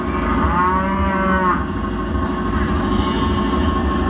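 A single drawn-out low moan, lasting about a second, that swells and falls in pitch, over a steady low mechanical drone.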